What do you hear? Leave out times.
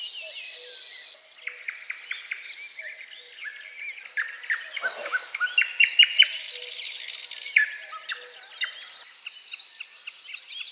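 Wild swamp ambience.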